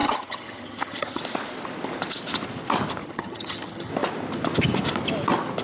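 Tennis balls struck by rackets and bouncing on a hard court: sharp pops, the loudest coming about every two and a half seconds, with fainter taps between.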